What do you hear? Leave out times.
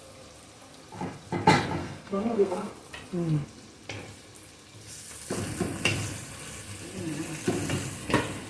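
Sliced onions frying in hot oil in a wok, sizzling, with a wooden spatula stirring them and scraping and knocking against the pan.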